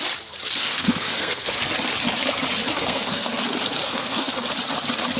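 Irrigation water gushing up out of an underground pipeline outlet and splashing into a dirt field channel: a steady churning rush of water.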